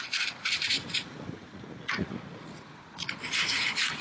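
Irregular short scraping and rubbing noises close to the microphone while riding a bicycle. The noises come in quick clusters during the first second and again near the end, over a low steady rumble.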